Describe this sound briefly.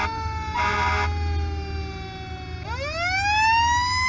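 Fire engine's mechanical siren winding down slowly.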